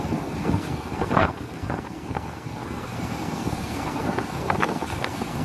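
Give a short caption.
Gale-force wind buffeting the microphone on a ferry's open deck in irregular gusts, over a steady rush of wind and rough sea.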